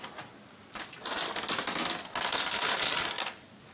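Rapid crackling rustle of clothes and wicker in a laundry basket being disturbed, starting about a second in and lasting some two and a half seconds.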